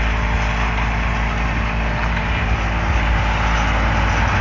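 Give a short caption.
Hi-rail dump truck's engine running steadily as it works along the track with its bed raised, dumping ballast.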